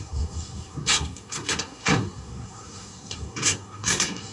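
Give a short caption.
Spoke key turning the spoke nipples of a newly laced bicycle wheel one full turn at a time, early in tensioning while the spokes are still loose.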